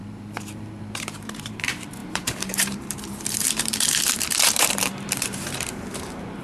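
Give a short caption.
Foil wrappers of hockey card packs crinkling and tearing open.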